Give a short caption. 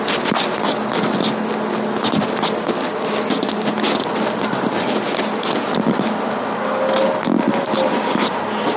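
Irregular light clicks and taps close to the microphone, from fingers on a smartphone's touchscreen and body as it is handled and scrolled.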